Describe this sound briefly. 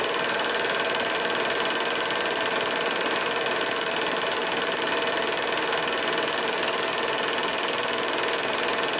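Steady hiss with a faint hum, unchanging throughout, like the running noise of a machine or an old recording's noise floor.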